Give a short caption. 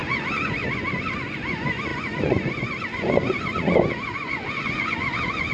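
Fishing reel being wound in.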